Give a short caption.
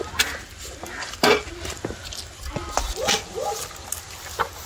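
A metal garden shovel digging into soil.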